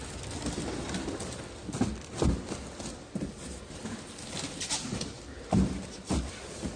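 Shrink-wrapped multipacks of plastic drink bottles being lifted and set down on a pallet: several dull thuds, the loudest about five and a half seconds in, with brief crinkles of plastic wrap.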